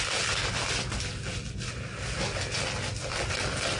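Bubble wrap being crinkled and pulled open by hand, in irregular crackles and rustles, with a quieter spell around the middle.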